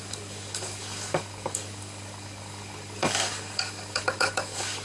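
Light, scattered clicks and ticks of metal tweezers and fingers handling a tiny plastic N-gauge bogie and its gears, with a sharper click a little past three seconds and a quick run of clicks about four seconds in, over a faint low steady hum.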